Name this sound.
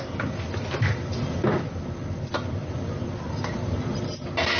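kitchenware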